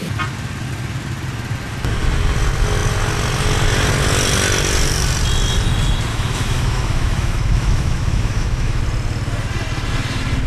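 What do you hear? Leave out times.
Motorbike and car traffic on a town street.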